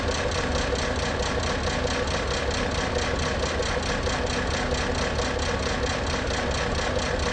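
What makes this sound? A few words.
car engine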